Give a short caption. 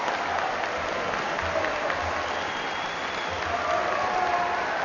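Large audience applauding steadily, with scattered cheering voices over the clapping.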